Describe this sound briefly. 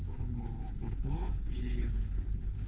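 Steady low engine and road rumble heard inside a motorhome's cab while driving, with voices talking over it now and then.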